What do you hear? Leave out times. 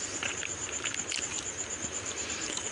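Close-up eating sounds of fish head curry and rice eaten by hand: chewing with many short wet clicks and smacks of the mouth and fingers, scattered unevenly. A faint steady high-pitched whine runs underneath.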